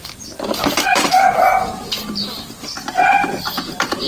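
Small metal clicks and knocks from a steel step grill being bolted onto a scooter's floorboard. Two short pitched calls sound in the background, about one and a half seconds in and again near three seconds.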